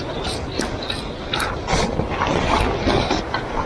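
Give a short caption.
Water splashing and sloshing in a stream.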